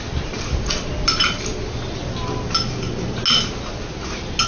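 Metal spoon clinking against a glass bowl while stirring popcorn: a few sharp, ringing clinks, the loudest about three and a half seconds in.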